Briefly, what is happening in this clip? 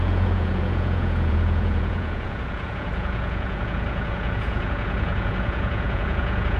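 Heavy diesel semi-truck engine running under way, likely the cabover Peterbilt's Caterpillar. Its low drone steps in pitch several times, over road and cab noise.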